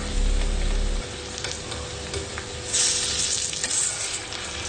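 Prawn fritters deep-frying in oil in an aluminium kadai, sizzling steadily. The sizzle flares louder from about two and a half seconds in for a second or so, with a few sharp taps of a metal spatula against the pan.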